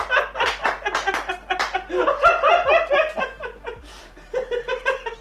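People laughing in repeated short bursts, a few voices at once.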